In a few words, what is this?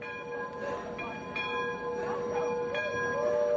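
locomotive bell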